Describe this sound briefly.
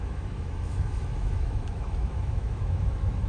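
Car moving at low speed: a steady low rumble of engine and road noise that grows slightly louder.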